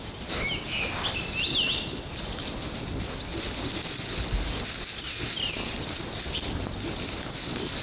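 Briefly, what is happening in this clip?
Small birds giving a few short chirps over a steady high hiss.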